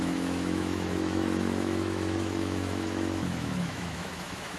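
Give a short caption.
Heavy rain pouring steadily, with the low diesel drone of big tanker trucks running along the road.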